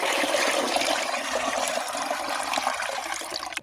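Water poured from a plastic bucket into a metal drinking bowl, a steady splashing pour that stops suddenly near the end.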